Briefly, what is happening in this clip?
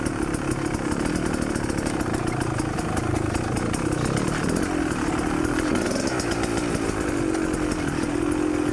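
Dirt bike engine running on a rough trail, its revs rising and falling constantly as the throttle is worked.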